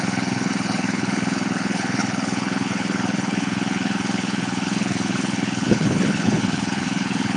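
Riding lawn mower engine idling steadily, with a short louder burst of sound about five and a half seconds in.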